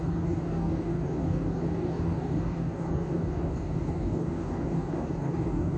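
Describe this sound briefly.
Airliner cabin noise in flight: a steady roar of engines and airflow with a constant low hum, heard from inside the cabin.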